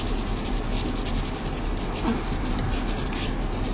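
A Cretacolor Aqua Stic watersoluble oil pastel, yellow, being rubbed across drawing paper in steady strokes, a continuous dry scratching of pastel on paper.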